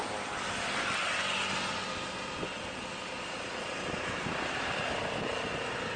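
Motorcycle engine running steadily at cruising speed, with wind noise over the microphone. A louder rush of noise swells and fades about half a second in.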